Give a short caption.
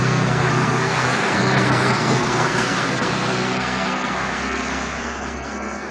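A motor vehicle driving past on the street.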